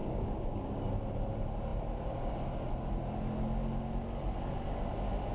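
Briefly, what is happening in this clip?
Car engine heard from inside the cabin during a track lap over heavy road and wind noise: it eases off as the car slows for a corner.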